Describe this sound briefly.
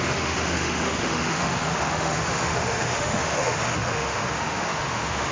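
Steady road traffic noise from passing cars on an adjacent road.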